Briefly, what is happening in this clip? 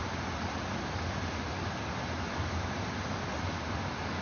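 Small rainforest waterfall tumbling into a pool, a steady rushing of water that holds an even level throughout.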